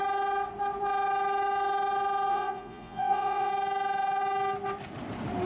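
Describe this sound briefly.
WDM-3A diesel locomotive's air horn sounding repeatedly as the train approaches: one long blast, a pause.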